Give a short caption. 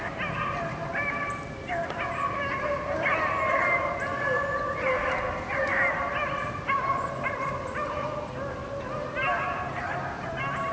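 A pack of beagles baying together, many drawn-out overlapping howls, the chorus of hounds running a rabbit.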